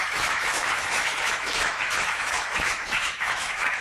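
Audience applauding the actors' bow at the end of a play: dense, steady clapping from many hands.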